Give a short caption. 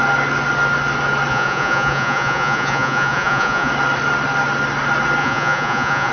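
Electric stand mixer running at a steady speed, combining sugar, eggs, oil, vanilla and vinegar for cake batter, with a constant motor hum and whine.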